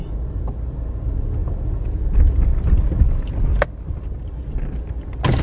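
Low, steady rumble inside a car's cabin as the car rolls slowly along, with a sharp click a little before four seconds in and a short knock near the end.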